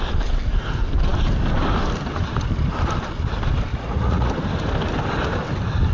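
Wind buffeting the microphone of a mountain bike riding down a trail, with a steady low rumble from the ride rising and falling in gusts.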